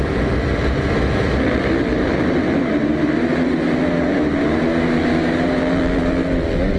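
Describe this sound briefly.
Motocross bikes at full throttle, with the rider's own Suzuki four-stroke engine revving hard and shifting up among other bikes' engines; the pitch slides up and drops back several times.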